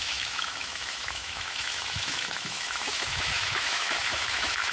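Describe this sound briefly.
Whole mutton snapper frying in hot oil in a black pot over an open fire: a steady sizzle with scattered crackles and pops.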